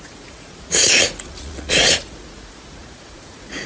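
A cat sneezing twice, about a second apart, with a fainter third sound near the end.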